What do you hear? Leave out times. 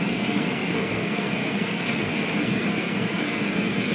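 Automatic car wash heard from inside the car.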